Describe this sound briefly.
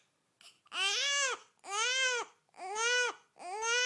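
Two-week-old newborn crying: a few faint whimpers.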